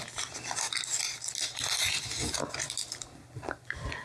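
Irregular rustling and light clicks of hands handling cake-decorating supplies.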